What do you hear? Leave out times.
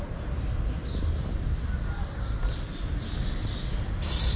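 Small birds chirping in short, repeated high calls over a low steady street rumble.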